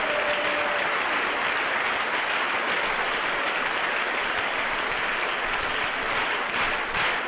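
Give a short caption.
A large crowd applauding loudly and steadily.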